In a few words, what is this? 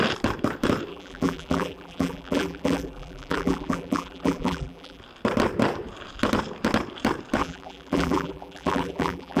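fireworks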